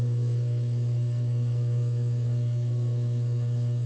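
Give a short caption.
Steady low electrical hum with a few faint higher overtones, unchanging in pitch and loudness.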